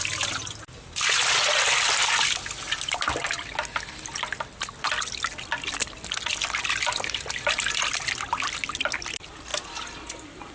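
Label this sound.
pouring water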